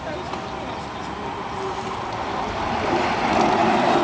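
Outdoor street noise with faint voices, and a rushing noise that swells near the end.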